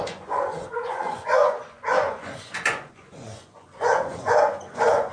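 Dogs barking: about a dozen short barks in quick succession, with a brief lull near the middle.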